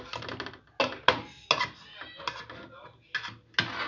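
Metal spatula clinking and scraping on an aluminium baking tray of freshly baked biscuits: a string of sharp clinks with short scrapes between them.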